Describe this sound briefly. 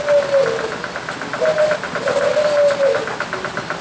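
A dove cooing, faint.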